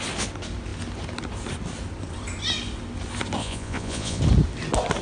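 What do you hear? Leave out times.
Kittens play-fighting on a wooden floor: scattered light taps and scuffs.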